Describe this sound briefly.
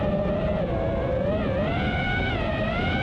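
iFlight Nazgul5 5-inch FPV quadcopter in flight.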